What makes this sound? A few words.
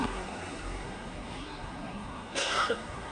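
ambience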